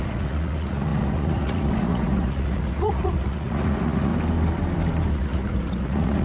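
Twin Mercury Verado 300 V8 outboards running at low speed, a steady low rumble, with wind on the microphone and water sloshing around the hull.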